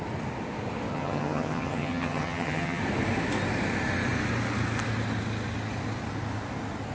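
Road traffic going by: a steady low rumble that swells in the middle and eases off again toward the end.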